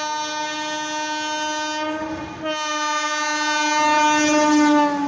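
Air horn of an approaching Indian Railways electric locomotive sounding two long, loud blasts with a short break between them. The second blast drops slightly in pitch near the end.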